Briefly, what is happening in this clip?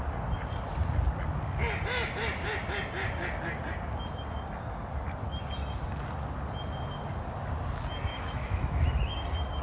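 Ducks quacking among scattered short bird calls.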